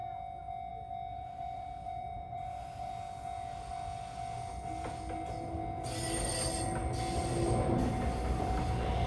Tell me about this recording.
Railway crossings, Traveling by train, Zoom H2n MS+XY +Sptial Audio